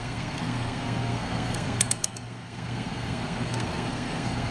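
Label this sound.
wrench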